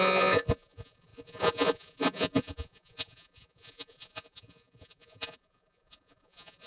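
A loud steady drone cuts off abruptly under half a second in. It is followed by quiet taps, knocks and scrapes as wooden boards and a metal straightedge are handled on a table saw top, with a small cluster of knocks about one and a half seconds in.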